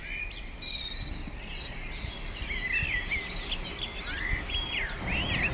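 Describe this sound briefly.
Several small birds singing and chirping over each other, in short trills, whistles and sweeping notes, over a low background rumble.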